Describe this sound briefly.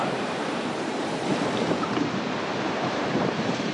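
Sea water rushing and splashing along a small boat's hull as it moves, with wind buffeting the microphone.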